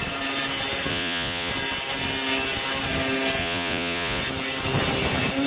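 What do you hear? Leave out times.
Angle grinder with a cut-off wheel cutting through steel flat bar, a steady high whine with a harsh grinding rasp, while an intake flange is cut out of the bar.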